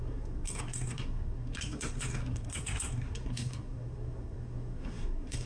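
Computer keyboard being typed on: scattered keystrokes in small quick clusters separated by short pauses.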